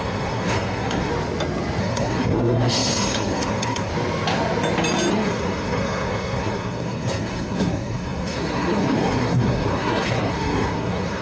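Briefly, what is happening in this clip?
Irregular metal clinks and knocks of hand tools against steel as the bolts holding a machine's stationary blade are fitted and tightened, over a steady background hum.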